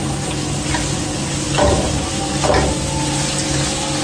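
Spice paste frying faintly in a non-stick wok while a plastic spatula stirs it, with two short clicks of the spatula against the pan about two seconds in and a second later.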